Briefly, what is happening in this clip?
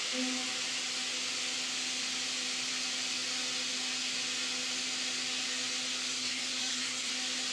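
CNC mill slotting 1045 steel with a solid carbide end mill at 3820 rpm.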